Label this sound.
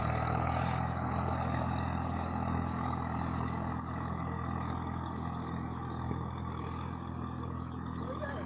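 tractor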